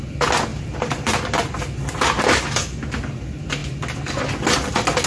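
Small card deck boxes being handled and fitted into a plastic storage tote: a run of light, irregular clicks, knocks and scrapes of cardboard and plastic.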